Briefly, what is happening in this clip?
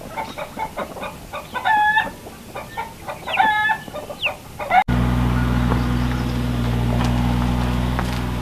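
Hens and chicks calling.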